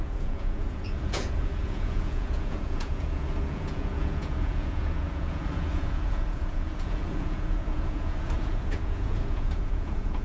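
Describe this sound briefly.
Cab sound of a UTTZ-6241.01 (MAZ-203T) trolleybus pulling away from a stop. A steady electrical hum comes from the onboard equipment, and a light regular ticking.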